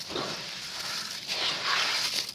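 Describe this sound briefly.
Wet, crumbled black concrete being squeezed and rubbed by hand in a tub of water: a continuous gritty crackling and crunching with sharp clicks now and then, and water squelching between the fingers.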